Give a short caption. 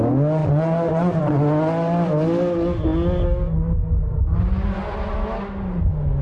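MG Metro 6R4 rally car's naturally aspirated 3-litre V6 revving hard on a stage, its pitch climbing and dropping again and again as the driver works through the gears.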